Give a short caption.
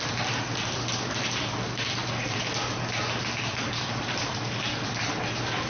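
Water leaking through the ceiling from an overflowing sink on a floor above, pattering and splashing down like rain onto lab benches and the floor, over a steady low hum.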